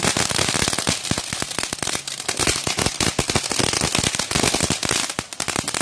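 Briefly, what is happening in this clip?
Firework crackling: a dense, unbroken stream of rapid small pops.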